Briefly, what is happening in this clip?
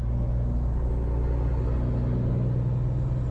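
Caterpillar diesel engine of a Peterbilt semi truck pulling down the highway, heard from inside the cab as a steady drone.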